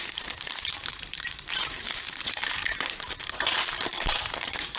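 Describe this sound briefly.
Foil wrapper of a Panini Optic trading card pack crinkling and tearing as it is ripped open and handled by hand.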